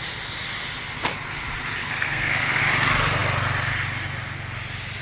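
A vehicle passing, a low engine hum that grows louder about one and a half seconds in and fades again near the end.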